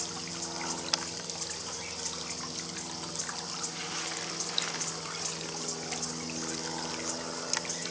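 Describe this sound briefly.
Water trickling and splashing steadily in an above-ground swimming pool, over a low steady hum, with a few sharp ticks.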